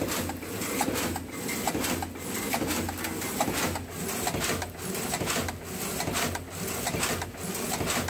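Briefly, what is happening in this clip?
Vertical form-fill-seal pouch packing machine running, its sealing jaws and mechanism clacking over and over in a fast rhythm.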